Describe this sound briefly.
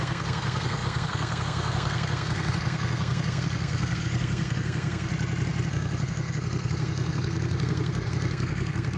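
2016 Ducati Scrambler's air-cooled L-twin engine idling steadily through an aftermarket DG silencer, its stock catalytic converter removed.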